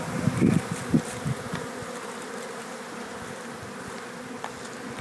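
Honeybees buzzing steadily around an opened hive, with a couple of low thumps in the first second or so.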